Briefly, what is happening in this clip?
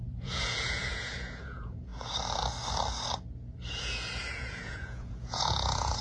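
Snoring put on for a sleeping plush puppet.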